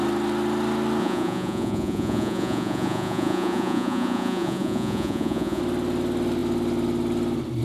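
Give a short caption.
A 2000 Dodge Dakota's 4.7-litre V8 revving hard during a burnout, the rear tires spinning.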